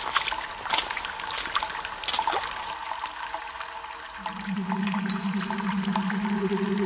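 Water trickling, with scattered small splashes and drips. About four and a half seconds in, a steady low hum comes in and holds until near the end.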